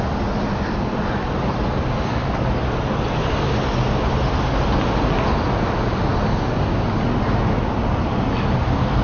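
City street traffic noise, with a motor vehicle running close by; the low end of the sound grows stronger near the end.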